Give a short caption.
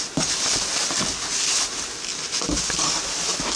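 Plastic wrapping rustling and crinkling as a fibreboard speaker base is unwrapped and lifted out of its cardboard box, with scattered light clicks and a few dull knocks of the board against the box.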